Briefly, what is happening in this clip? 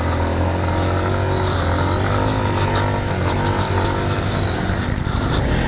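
Big adventure motorcycle engine running under load through deep, soft sand, its revs rising and falling as the throttle is worked.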